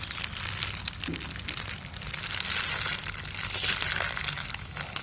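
Thin plastic bag crinkling and rustling as it is handled and a whole braised pork leg is slid out of it into a bowl of broth.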